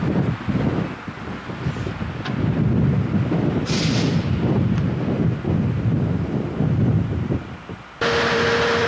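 Wind buffeting the camcorder microphone, an irregular gusting low rumble. Near the end it cuts off abruptly to a steady hum.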